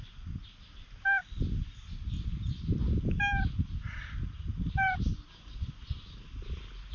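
Three short, high animal calls about two seconds apart, each bending slightly down at the end, over low rustling and rumbling.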